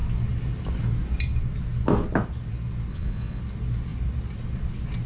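Metal engine parts and tools clinking and knocking on a workbench: a ringing clink, then two sharper knocks about one and a half seconds in, and a few light clicks, over a steady low hum.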